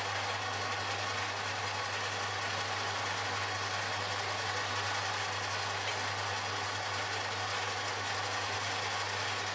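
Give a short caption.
Metal lathe running steadily with a strong low hum.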